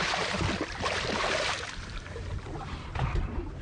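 Water splashing as a hooked summer flounder (fluke) thrashes in a landing net at the boat's side. The splashing is loudest in the first two seconds, then dies down, and there is a single knock about three seconds in.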